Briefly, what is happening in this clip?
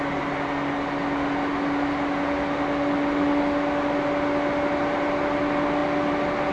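Running noise inside a JR East E235-1000 series motor car at speed: a steady rumble of wheels on the rails under the whine of the MT79 traction motors and gears, which rises slowly in pitch.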